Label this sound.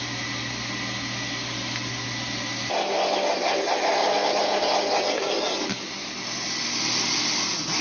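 blender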